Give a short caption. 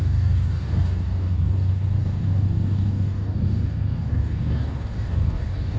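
Motorbike engines idling while stopped in traffic.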